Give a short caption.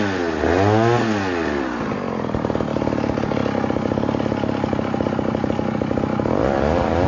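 Old McCulloch 1-62 two-stroke chainsaw running at idle and revved repeatedly with throttle blips, the pitch rising and falling each time, including several quick blips in a row. It now revs out freely, its reed valve cleared of a splinter of wood that had held it stuck open.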